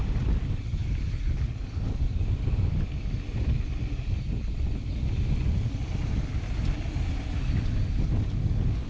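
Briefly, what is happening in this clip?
Wind buffeting an action-camera microphone on a mountain bike, with tyres rumbling over a dirt trail.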